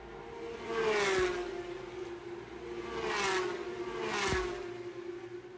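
Race cars passing at speed, three in quick succession, each engine note high-pitched as it approaches and dropping in pitch as it goes by. The loudest pass comes about a second in.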